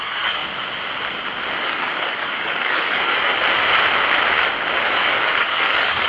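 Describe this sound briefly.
Wind rushing over a cycling camera's microphone, along with road noise, while the bike rides along.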